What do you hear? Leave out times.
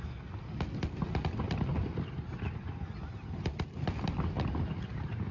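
Fireworks display.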